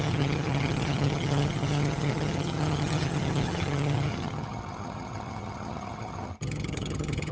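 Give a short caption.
Steady, low engine running sound of a tractor pulling a load.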